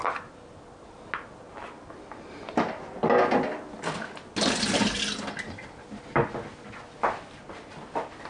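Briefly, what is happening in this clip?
Kitchen sounds: scattered clinks and knocks of dishes and utensils.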